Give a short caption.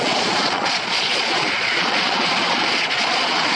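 K2 skis sliding and scraping over packed, tracked snow: a continuous hiss that rises and falls through the turns, mixed with wind buffeting the microphone.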